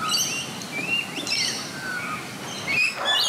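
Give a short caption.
Birds calling in bushland.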